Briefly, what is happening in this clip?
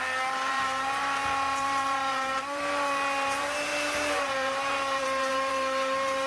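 Handheld router with a bearing-guided copying bit cutting a deep rabbet in African mahogany on the final pass.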